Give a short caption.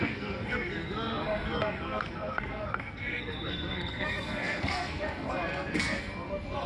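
Players and coaches calling out and talking across a football practice field.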